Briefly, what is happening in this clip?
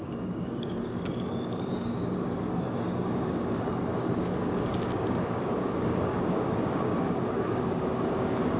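Renault ZOE's 88 hp electric motor under full acceleration, heard inside the cabin.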